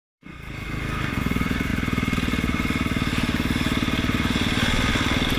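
Yamaha YZ dirt bike engine running steadily at riding speed, heard close up from the rider's helmet camera; the sound starts about half a second in.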